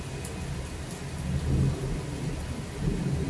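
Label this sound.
thunder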